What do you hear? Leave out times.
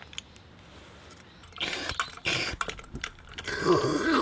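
Ratchet wrench and socket undoing bolts on an aluminium intake plenum: scattered metal clicks.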